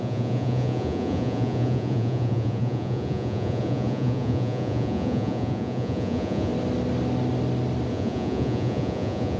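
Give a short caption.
Beechcraft Baron's twin piston engines and propellers droning steadily in flight, heard inside the cabin.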